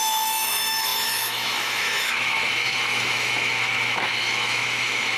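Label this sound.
miter saw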